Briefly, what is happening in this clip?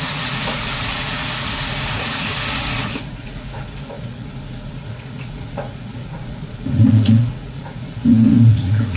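Kitchen tap running into a stainless steel sink in two stretches.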